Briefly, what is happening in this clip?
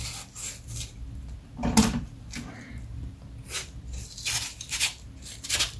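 Kitchen knife cutting and scraping the rind off watermelon pieces in short, irregular strokes, with a few louder cuts.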